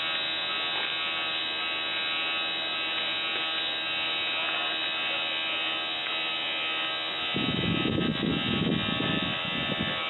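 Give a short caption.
Motor of a dump truck's automatic tarp system whining steadily as it swings the aluminium arm over the body to spread the mesh tarp and back.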